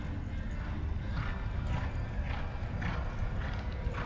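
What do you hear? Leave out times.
A paint reining horse loping on soft arena dirt.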